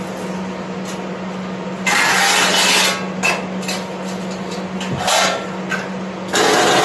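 A rusted steel mower deck and a flat sheet scraped and dragged across a concrete floor: three bursts of scraping, the last and longest near the end. A steady low hum runs underneath.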